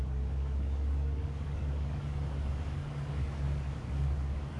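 Outboard motor of a small aluminium dinghy running steadily under way, a constant low hum.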